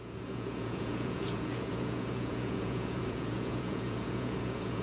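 Steady low machine hum of a running appliance, with a few faint clicks and a sharper click near the end.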